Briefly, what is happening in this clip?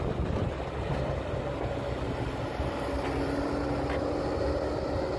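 Heavy diesel engines of an excavator and dump truck running steadily.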